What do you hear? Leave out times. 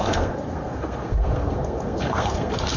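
Small splashes and trickling water as a hooked trout thrashes at the surface close to shore while being reeled in.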